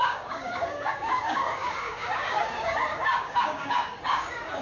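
A lively group of children and adults laughing and chattering over one another, with a few sharp knocks.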